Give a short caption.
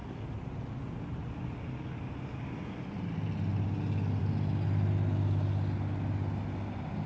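Steady road traffic.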